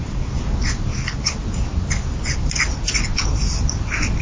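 Deer crunching cracked corn and sweet feed at a feeder, with irregular crisp crunches about two a second over a low background rumble.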